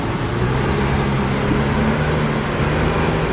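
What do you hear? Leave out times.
Hägglunds Bv206 tracked carrier's engine running under load as it drives through swamp mud.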